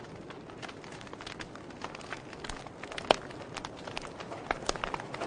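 Wood fire burning in a fireplace, crackling: irregular sharp pops and snaps over a soft steady hiss, the loudest pop about three seconds in.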